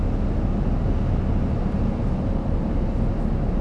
Sound on the ferry deck
6 March 2009